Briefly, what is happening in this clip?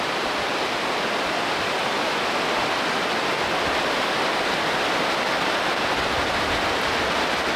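Oulanka River rapids rushing steadily below the canyon. The rush swells slightly.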